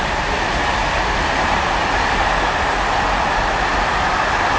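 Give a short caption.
Freight train of covered wagons running through the station at speed: a loud, steady rush and rumble of wheels on rails.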